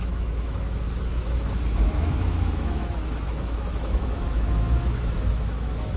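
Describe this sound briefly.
Mahindra Thar heard from inside its cabin, creeping over a rough, rocky dirt road: a steady low engine and road rumble.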